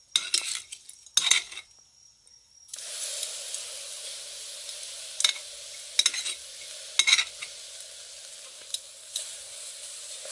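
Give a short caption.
Metal tongs clicking against a wire grill net.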